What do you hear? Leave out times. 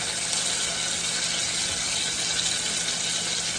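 Red chile sauce sizzling steadily as it drips through a mesh strainer into hot oil in a pot.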